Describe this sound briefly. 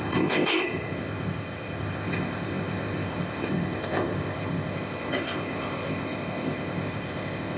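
Metal spoon scraping and clinking against a metal kadai while cooked food is lifted out onto a plate, with a handful of sharper clinks.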